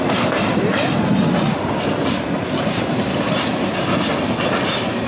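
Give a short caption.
Empty Herzog ballast cars rolling past at speed, their steel wheels clicking over rail joints with thin flange squeals.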